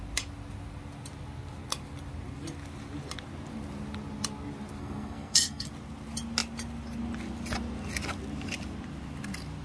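Hoof nippers cutting through a Clydesdale's hoof wall during a trim: a string of irregular sharp snips, the loudest about five and a half seconds in, over a low steady hum.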